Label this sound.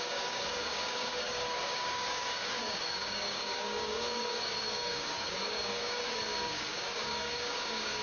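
vacuum cleaner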